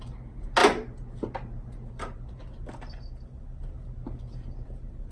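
Playing cards being thrown: a handful of short, light clicks and snaps, the loudest about half a second in and another near the end.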